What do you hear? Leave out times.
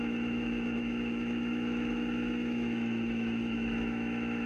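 Motorbike engine heard from the rider's own bike, running at a steady cruising pitch.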